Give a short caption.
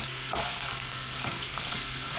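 Rice grains toasting in oil in a frying pan, a steady sizzle with a wooden spoon scraping and knocking against the pan at irregular moments as the rice is stirred. This is the dry-toasting stage of pilaf, before the water goes in.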